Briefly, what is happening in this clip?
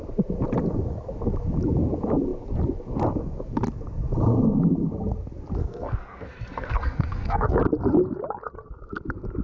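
Muffled underwater sound from a GoPro in its waterproof housing as a swimmer moves and breathes out: dull churning water and bubbles, with frequent knocks, and almost nothing in the higher range.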